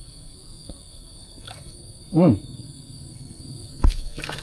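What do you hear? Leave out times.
Insects droning steadily at two high pitches over a low background rumble.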